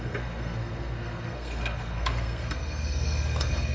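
A metal spoon clinking against a stainless steel pan about five times while stirring a cream sauce, over a steady low hum that grows louder from about two-thirds of the way in.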